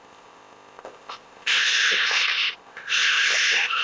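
Two harsh rasping noises of about a second each, with a few light clicks before and after, as yarn skeins and their packaging are handled on the table.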